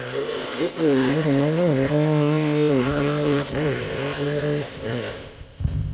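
Dirt bike engine revving hard up a steep climb, its pitch wavering up and down with the throttle. Near the end it drops and fades as the bike pulls away over the crest.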